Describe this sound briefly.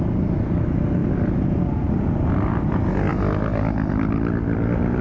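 Motorcycle under way: its engine runs steadily under a heavy rush of wind on the microphone.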